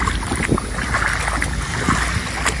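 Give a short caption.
Wind buffeting the microphone: a steady low rumble, with scattered short knocks and rustles over it.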